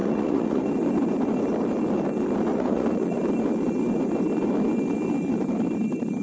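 Ile Lewotolok volcano erupting: a loud, steady rushing rumble as the ash column rises, with a faint high steady tone above it.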